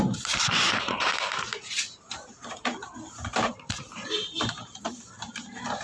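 Clicks, knocks and rattling of parts being handled inside an opened Konzert 302 amplifier chassis as its tone-control board and potentiometers are taken out. A loud knock comes at the start, then about a second of scraping and rattling, then scattered single clicks.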